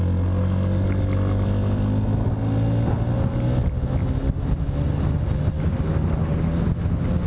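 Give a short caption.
Motorcycle engine running on the move, under heavy wind rush on the bike-mounted microphone.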